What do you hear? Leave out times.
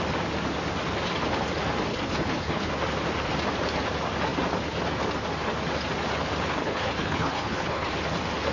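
River rock (rounded cobbles) pouring out of a barge's hold and tumbling down a chute in a continuous rumbling, clattering flow. A steady low hum runs underneath.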